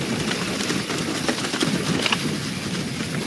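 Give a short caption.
YT Jeffsy 27 full-suspension mountain bike descending a wet, rocky, root-strewn trail: tyre noise rolling over wet leaves and rock, with frequent knocks and rattles from the bike over bumps.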